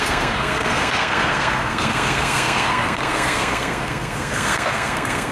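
Ice hockey play: skates scraping and carving on the ice, with a few sharp clacks of sticks and puck, the loudest near the end.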